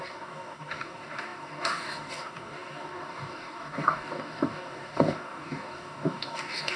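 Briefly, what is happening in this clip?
A group sitting down on folding chairs.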